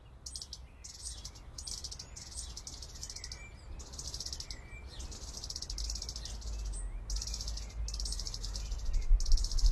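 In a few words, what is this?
insects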